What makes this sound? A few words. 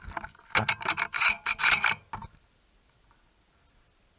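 shotgun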